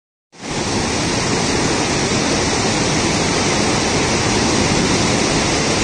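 The Suru River's fast-flowing water rushing steadily in an even, unbroken noise, cutting in abruptly about half a second in after silence.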